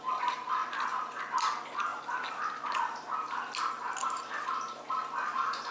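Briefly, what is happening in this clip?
A person chewing a mouthful of fried rice with the mouth closed.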